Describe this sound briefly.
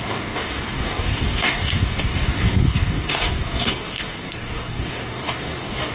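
Utility knife blade drawn along a wooden straightedge, scoring thin styrene sheet so it can be snapped along the line.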